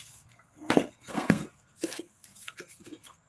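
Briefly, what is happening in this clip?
A cardboard shipping box being opened: packing tape cut and pulled loose, with the cardboard flaps crackling and creaking as they are bent back.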